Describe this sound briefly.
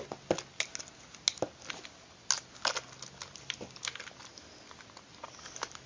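Irregular small clicks and rattles of a toy 1:43-scale RC rally car's plastic body being handled while its battery compartment is unscrewed and opened.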